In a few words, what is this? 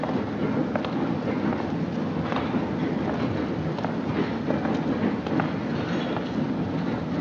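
steam train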